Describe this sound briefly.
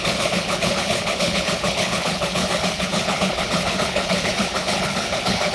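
Darjeeling Himalayan Railway B-class saddle-tank steam locomotive chuffing steadily as it works along the track, its exhaust beats coming in a rapid, even rhythm.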